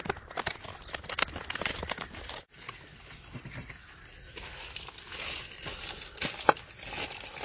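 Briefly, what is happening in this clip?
Irregular metal clicks, clinks and scrapes of a socket and extension being worked on the lower rear shock absorber bolt of a Honda Dio scooter.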